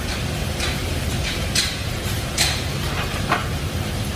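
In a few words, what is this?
factory machinery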